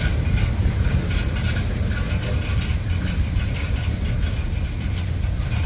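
Freight cars of a Norfolk Southern manifest train rolling past, their steel wheels rumbling steadily on the rails with a running patter of clicks.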